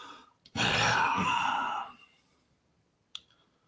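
A man's soft breath, then a loud, long sigh into a close headset microphone about a second in. A single short click follows near the end.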